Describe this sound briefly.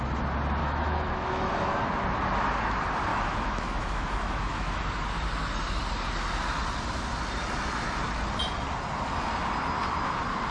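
City road traffic: a continuous wash of passing vehicles.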